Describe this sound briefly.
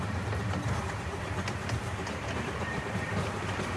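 Miniature live-steam locomotive running along the track.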